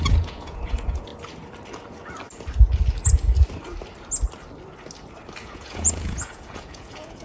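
Small songbirds (chickadees and nuthatches) at a feeder giving short high chips a few times. Low dull thumps and rumbles come and go, the loudest cluster about two and a half seconds in.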